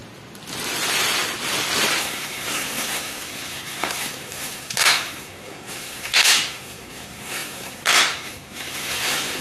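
Plastic bubble wrap being crushed and balled up in gloved hands: a crinkling rustle broken by three sharp pops of bursting bubbles, about four and a half, six and a half and seven and a half seconds in.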